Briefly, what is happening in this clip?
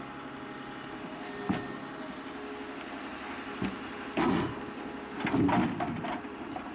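Rottne F13-C forwarder's diesel engine running steadily while logs are handled on its load, with repeated loud wooden knocks and clunks as logs strike one another, some single and some in quick clusters.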